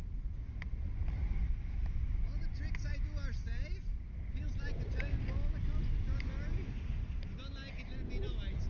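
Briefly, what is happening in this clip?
Airflow buffeting the camera microphone in paraglider flight: a steady, heavy low rumble. Voices talk over it at times.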